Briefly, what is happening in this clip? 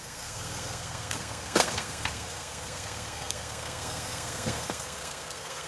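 Jeep engine running steadily at low speed over rough ground.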